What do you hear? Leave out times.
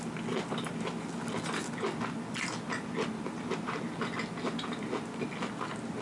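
Close-miked chewing and wet mouth sounds of someone eating sauce-covered seafood-boil food: soft squelches and many small scattered clicks.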